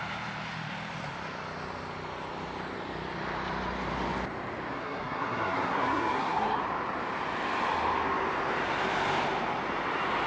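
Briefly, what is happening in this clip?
Road traffic.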